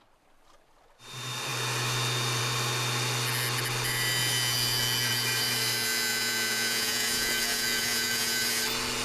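Makita 18 V cordless angle grinder starting up about a second in, then grinding down a long metal fitting nut held against its disc from about three and a half seconds in, a loud hiss over the motor's steady whine. The grinding stops about a second before the end while the motor keeps running. The nut is being shortened because it bottomed out and kept the air-line fitting of the front diff lock from tightening.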